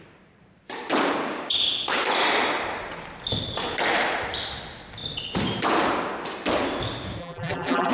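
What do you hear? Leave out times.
A squash rally: the rubber ball cracks off the rackets and smacks the front and side walls and the floor, each hit ringing briefly in the hollow court.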